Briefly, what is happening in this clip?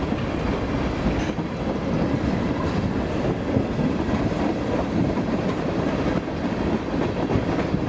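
Freight train cars (boxcars and tank cars) rolling past at trackside: a steady rumble with repeated wheel clicks.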